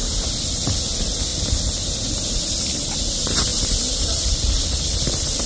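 Steady high hiss, with a low rumble and a few faint knocks underneath.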